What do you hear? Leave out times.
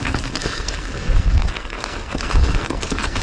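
Mountain bike riding fast down a rocky trail covered in dry leaves: tyres crunching over leaves and rock, the bike rattling with many small knocks, over a steady low rumble of wind on the helmet microphone.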